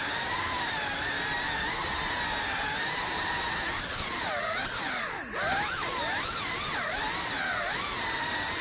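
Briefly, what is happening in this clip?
FPV drone's brushless motors and propellers whining, the pitch wavering up and down constantly with the throttle.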